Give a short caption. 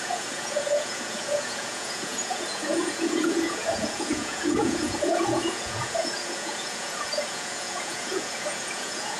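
Electric soap extruder running: a steady whirring hiss with faint high steady tones.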